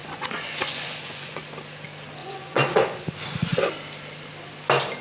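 China teacups and teapot clinking against each other and the table while tea is served: a few light clinks, then two sharp clinks close together near the middle and one more near the end.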